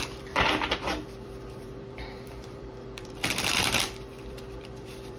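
A deck of tarot cards being shuffled by hand in three short bursts: at the start, just over half a second in, and about three and a half seconds in. A faint steady hum runs underneath.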